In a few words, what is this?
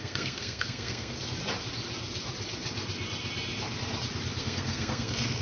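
vehicle engine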